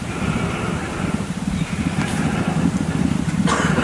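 Racehorses galloping on turf, their hoofbeats a dense low drumming that grows steadily louder as the horses approach.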